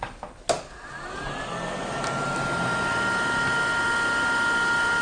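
A click as an AmigaOne XE computer's power supply is switched on, then its cooling fans spin up: a whine that rises in pitch and settles, over a whir that builds to a steady level within a couple of seconds.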